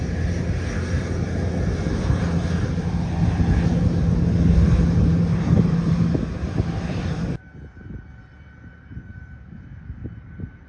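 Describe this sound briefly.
Boeing 717 jet engines running loud on the runway, with a steady low drone that builds slightly. After a sudden cut, a much quieter Boeing 757 on approach, its engine whine sliding slowly down in pitch.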